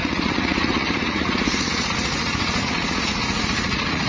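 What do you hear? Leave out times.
Homemade circular sawmill running steadily as its large blade rips mahogany boards, with the sound of the blade in the wood coming and going in about three long passes.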